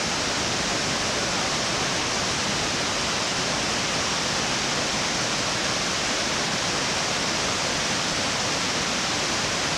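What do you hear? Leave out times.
Iguazú Falls: an enormous volume of water plunging into the gorge, heard close up as a loud, steady, unbroken rushing noise.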